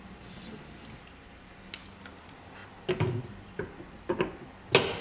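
Handling clicks and knocks as a spool of braided fishing line and parts of a line-spooling station are moved about: a few light knocks about two and a half seconds in, then one sharp click near the end.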